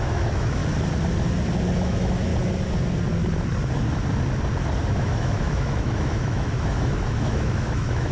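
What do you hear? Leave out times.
FPV quadcopter's electric motors and propellers running in flight, heard through the onboard camera's microphone under heavy wind rumble.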